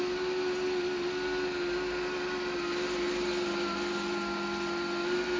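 Kabum Smart 700 robot vacuum-mop running in mopping mode across a hard tile floor: a quiet, steady whir with a constant hum.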